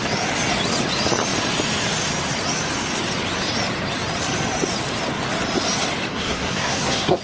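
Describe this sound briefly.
Kyosho Blizzard EV RC tracked vehicle's stock sealed electric motor and gears whining, the pitch rising and falling with the throttle, over a steady rushing noise.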